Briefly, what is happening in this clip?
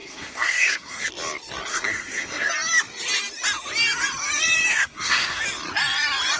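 A crowd of pigs grunting and squealing all at once, many short rising-and-falling squeals over a constant chorus of grunts.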